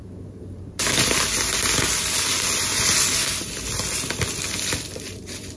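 Plastic bag of panko breadcrumbs crinkling as it is handled and tipped, with the crumbs pouring out onto a plate. It starts suddenly about half a second in and fades out near the end.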